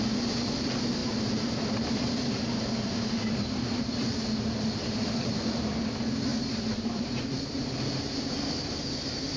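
Steady drone of a ship's engine heard inside the wheelhouse while the vessel pitches through heavy storm seas, a constant low hum with a steady hiss over it.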